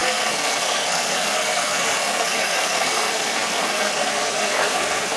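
Ford Model T's four-cylinder engine running as the car drives along, heard on board under a steady rush of wind and road noise.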